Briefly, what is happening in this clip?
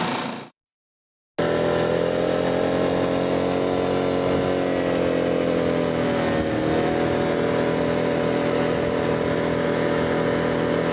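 A yacht's engine runs steadily while motoring.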